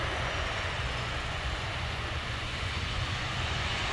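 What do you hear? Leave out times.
Jet engine roar of a Boeing 737-800 on its landing rollout, with its CFM56-7B turbofans and a deep rumble underneath.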